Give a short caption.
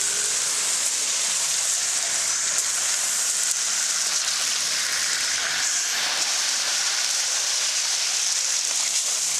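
Nissan Patrol 4x4 driving through shallow muddy water and up a loose gravel slope, its engine running low under a steady splashing hiss.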